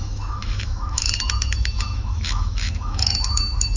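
Maguro Ruger spinning reel worked by hand: its mechanism ratchets in short runs of rapid clicks about every two seconds, over a soft, regular whir.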